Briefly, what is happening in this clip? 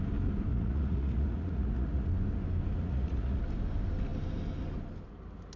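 A car's engine and road noise heard from inside the cabin.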